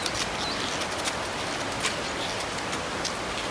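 Footsteps on snow, a scatter of irregular soft crunches and clicks over a faint steady hiss.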